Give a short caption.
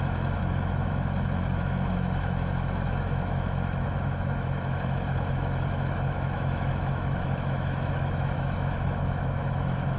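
Heavy engine idling steadily: a constant low hum with steady overtones and no change in speed.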